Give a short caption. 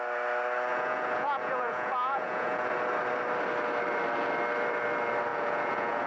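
Honda PA50II Hobbit moped's small two-stroke engine running steadily while riding, with its pitch wavering briefly a few times.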